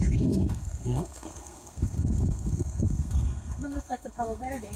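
Footsteps and wind or handling rumble on a handheld camera's microphone while walking, with low knocks about two seconds in. A short snatch of voice comes near the end.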